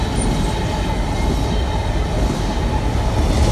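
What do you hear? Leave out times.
A train running by on the rails, a steady loud rumble with wheel clatter.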